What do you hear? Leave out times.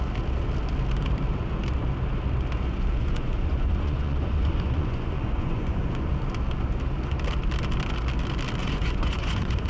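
Steady road noise of a car driving on a highway: engine and tyre rumble that holds even throughout.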